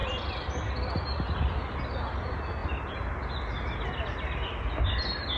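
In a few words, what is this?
bird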